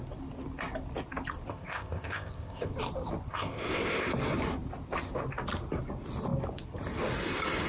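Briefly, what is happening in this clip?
Close-up mukbang chewing and biting of fast-food french fries: irregular soft crunches and wet mouth sounds as each fry is bitten and chewed, ending with a swig from a bottle.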